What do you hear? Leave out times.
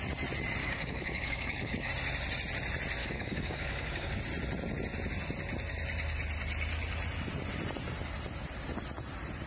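Diesel engines of earthmoving machinery running steadily, a continuous low rumble with no distinct knocks or revving.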